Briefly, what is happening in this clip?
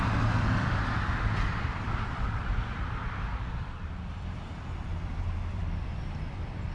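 Diesel tractor-trailers passing on a highway.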